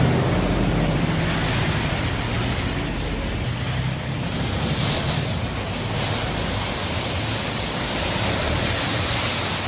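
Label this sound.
boat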